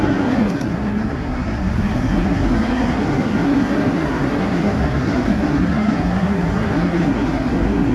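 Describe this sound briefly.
Bobcat telehandler's diesel engine running close by.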